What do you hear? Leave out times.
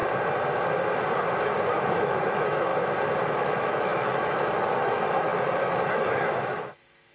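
Loud steady rushing noise from the Soyuz launch pad, with no clear pitch.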